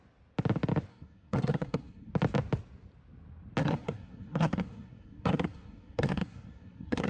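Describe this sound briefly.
Daytime fireworks.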